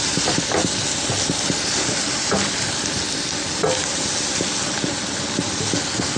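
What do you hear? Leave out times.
Tofu, spring onions and garlic sizzling in a stone-coated frying pan while a silicone spatula stirs them, scraping and tapping against the pan many times.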